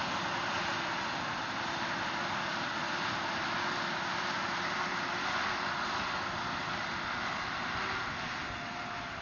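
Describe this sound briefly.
New Holland T8.330 tractor's six-cylinder diesel engine running steadily under heavy load while pulling a multi-furrow reversible plough through the soil.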